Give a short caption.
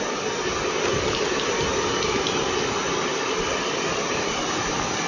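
Handheld hair dryer blowing steadily as it dries a wet dog's coat.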